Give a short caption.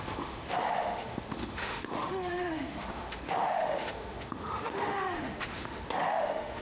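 Tennis rally on a clay court.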